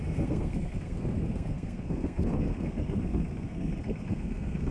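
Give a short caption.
A wooden tourist motorboat's engine running steadily under way, with the hiss of the water.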